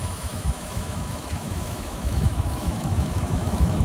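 Wind buffeting the phone's microphone while cycling, a gusty low rumble that grows louder in the second half.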